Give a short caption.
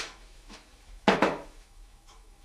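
A steel punch in its holder is rubbed across a slate polishing stone, giving a few gritty scraping strokes, while its face is brought to a high polish.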